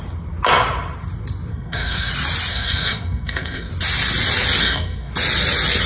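Aerosol can of PAM butter-flavour cooking spray spraying in a series of hissing bursts, each about a second long with short pauses between, greasing metal cookie cutters. Two sharp clicks come just before the spraying starts.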